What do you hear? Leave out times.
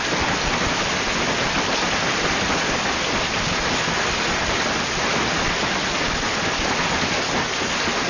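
Heavy hailstorm: a dense, loud, unbroken rush of hailstones striking the ground and tree leaves.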